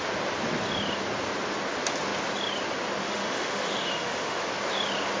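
Strong, steady wind blowing through bare trees, a continuous rushing noise. Short high falling chirps repeat about once a second over it.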